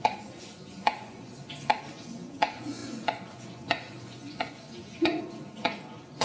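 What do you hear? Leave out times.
Chef's knife cutting ripe mango into cubes on a plastic cutting board.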